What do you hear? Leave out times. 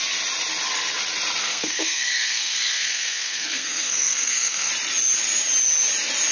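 Electric angle grinder driving an 11.5-inch chainsaw bar and chain, running with a high whine as the chain cuts through a log.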